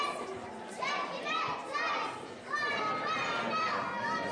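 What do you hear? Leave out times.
Young children's high-pitched voices calling out in short bursts, over the chatter of an audience in a large hall.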